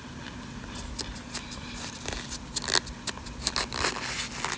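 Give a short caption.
A spoon scraping through and breaking a pan of oven-baked cornstarch.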